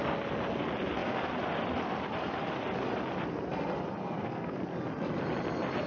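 Rush of wind on the microphone with the rumble of a steel roller coaster train (Medusa, a Bolliger & Mabillard floorless coaster) running at speed on its track, heard from a rider's seat.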